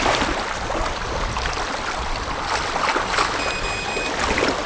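Lake water splashing and lapping at the bank, with wind rumbling on the microphone.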